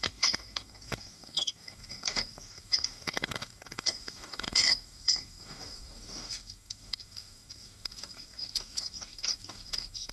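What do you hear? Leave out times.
Hand ratchet and socket clicking on car wheel bolts as they are broken loose and spun out, with several sharp metal knocks from a pipe extension used as a breaker bar.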